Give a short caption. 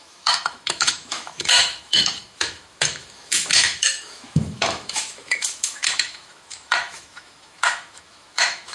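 Metal tools knocking and scraping against a seized bucket tappet in a VAZ-2109 cylinder head as it is worked loose: a string of irregular, sharp metallic clicks and knocks. The tappet is jammed in its bore by burrs raised when a valve-adjusting shim cracked.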